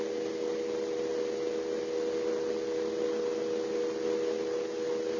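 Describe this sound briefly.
Jetcat PTH-2 turboshaft turbine and rotor of a radio-controlled Vario Alouette II helicopter running steadily in flight, heard from a camera mounted on the helicopter: a constant hum of a few steady tones over a broad, even hiss.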